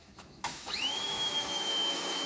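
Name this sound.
pressure washer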